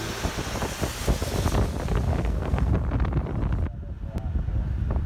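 Low rumble of a vehicle driving, with wind buffeting and crackling on the microphone; the hiss drops away suddenly about three and a half seconds in.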